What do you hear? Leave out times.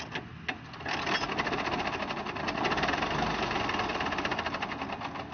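McCormick-Deering WD-6 four-cylinder diesel tractor engine being hand-cranked.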